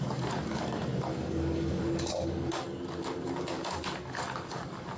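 Kitchen utensils clicking and tapping in quick irregular strokes while garlic is handled for a spice mix. A low steady hum runs under the clicks for a couple of seconds in the middle.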